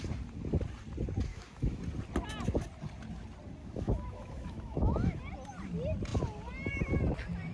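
Wind rumbling on the microphone outdoors, with distant voices of people calling and shouting at the water's edge.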